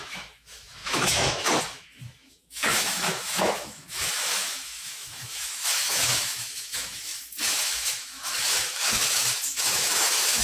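Kitchen handling noises: a run of irregular knocks and rustling, hissy bursts as things are moved about while cooking, the loudest near the end.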